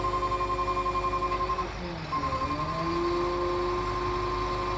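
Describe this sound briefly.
Bucket truck's International DT466 turbo diesel running, with a steady high whine over a deep rumble.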